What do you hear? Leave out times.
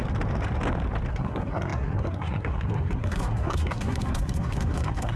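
Harsh noise and musique concrète: a loud, dense wall of rumbling, crackling noise that switches abruptly between textures.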